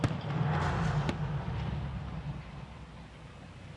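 Aerial firework shells bursting: two sharp bangs about a second apart, the first a quarter-second in, with a rolling rumble that dies away over the next few seconds.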